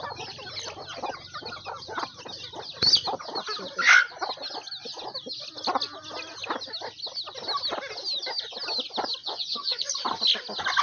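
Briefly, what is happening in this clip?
Free-range chickens clucking as they peck at feed, over constant high peeping from chicks.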